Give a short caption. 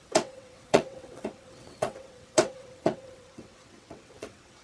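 Small hand screwdriver turning a stubborn screw.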